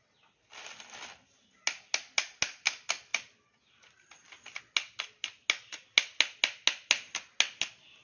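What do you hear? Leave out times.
Steel laminations being worked loose from a step-up transformer's E-I core: scattered clicks and scrapes.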